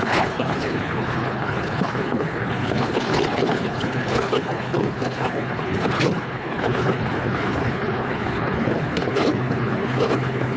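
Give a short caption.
Water slapping against a plastic fishing kayak's hull, with wind, and scattered sharp clicks of shears snipping squid into bait pieces.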